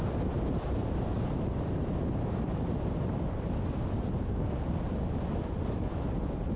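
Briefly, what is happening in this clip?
Steady low rumble of wind buffeting the microphone, even and unbroken, with no distinct events.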